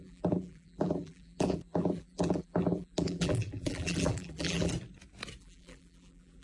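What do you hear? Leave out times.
Cured epoxy-resin beads being pressed out of a silicone mold and knocking onto the tabletop.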